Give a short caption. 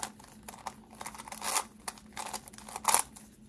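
Hanoiminx plastic twisty puzzle being scrambled by hand.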